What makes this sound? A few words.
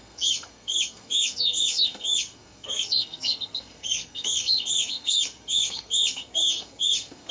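chick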